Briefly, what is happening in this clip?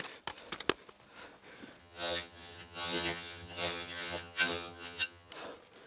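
A climber's hard breathing and sighing exhales while dry tooling, with scattered sharp clicks and scrapes of steel ice-tool picks and crampon points on rock.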